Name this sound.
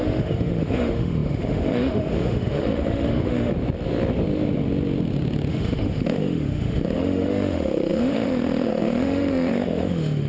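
dirt bike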